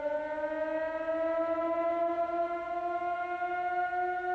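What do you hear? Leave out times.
A siren wailing.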